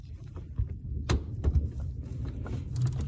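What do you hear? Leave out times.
Rubber upper radiator hose being pushed down onto its plastic tank fitting by hand: rubbing and handling noises with a few sharp plastic clicks.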